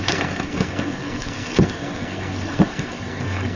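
Hands handling coils of raw sausage in stainless steel trays: soft squishing and crinkling of plastic, with a sharp knock a little past one and a half seconds in and a lighter one about a second later.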